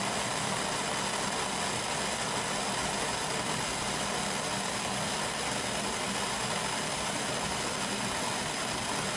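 KitchenAid 2.0-quart enamelled steel stovetop kettle heating water near the boil: a steady sizzling hiss. Steam is just beginning to escape, but the whistle has not yet started.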